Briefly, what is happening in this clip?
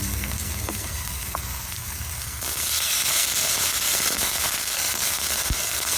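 Wild rice toasting in a hot enamelled cast-iron Dutch oven, sizzling steadily.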